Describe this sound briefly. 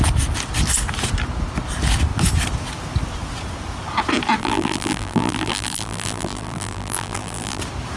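Kitchen knife cutting the feet off a green iguana on a styrofoam cooler lid.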